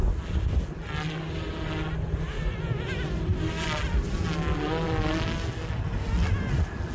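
Small electric RC helicopter, a Goosky S2-based build, flying hard manoeuvres: its motor and rotor whine rises and falls in pitch over and over. Wind rumbles on the microphone underneath.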